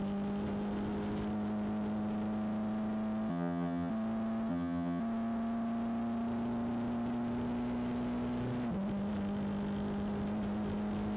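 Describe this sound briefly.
Motorcycle streamliner's engine at full throttle, heard from inside the cockpit, loud and steady as it accelerates past 200 mph.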